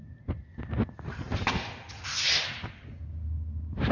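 A few light knocks, a scraping rustle about two seconds in, and a sharper knock at the end: a steel brick trowel being handled and laid down on a wooden board.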